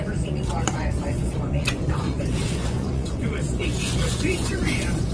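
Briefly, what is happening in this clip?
A person chewing a mouthful of pita sandwich, with faint wet mouth clicks, over a steady low background hum.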